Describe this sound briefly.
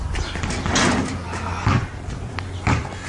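Basketball dribbled on paved ground, a string of sharp bounces at an uneven pace.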